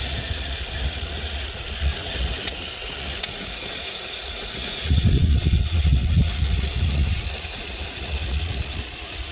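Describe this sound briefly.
1/10 scale RC Jeep Wrangler Rubicon crawler's electric motor and gearbox whining steadily as it crawls over loose gravel.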